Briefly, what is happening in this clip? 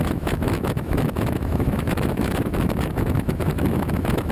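Steady low engine drone and road rush from an open-top vehicle at highway speed, with wind buffeting the microphone.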